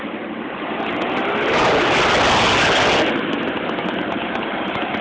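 125 cc stock-class racing motorcycles running, their engine noise swelling loud for about a second and a half from just under two seconds in, then easing back.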